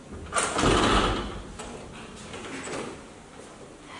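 A front door being opened: a loud clatter about a second in, followed by a few soft knocks.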